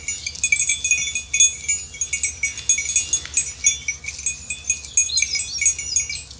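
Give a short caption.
Bells worn by a small herd of grazing goats, jingling in a quick, irregular, continuous tinkle of high ringing notes as the animals move and feed.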